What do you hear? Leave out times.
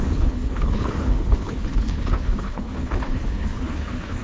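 Nukeproof Mega 290 mountain bike descending a downhill trail: a steady low rumble of wind and tyres on dirt, with scattered knocks and rattles from the bike.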